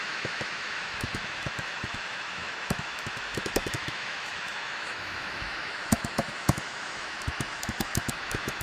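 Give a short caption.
Keys tapped on a computer keyboard in short quick runs, typing words, over a steady low hiss.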